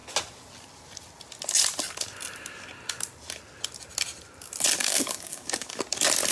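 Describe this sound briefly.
Plastic cello wrapping of Panini Mosaic football card packs being torn open and crinkled by hands in gloves.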